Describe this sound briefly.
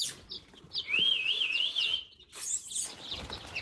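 A brooder full of young Rhode Island Red and Black Australorp chicks peeping, many short high cheeps overlapping.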